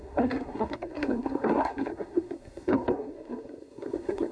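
Hardtail mountain bike rattling and clattering down a rough dirt trail, with irregular knocks as the front fork and frame take bumps and one hard jolt about three seconds in, picked up by a camera mounted on the bike.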